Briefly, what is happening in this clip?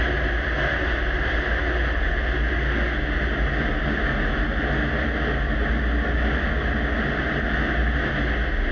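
Steady drone of a faint recording's background noise boosted far beyond its normal level: a low rumble and hum under a wide, even hiss, with no words or distinct clicks standing out.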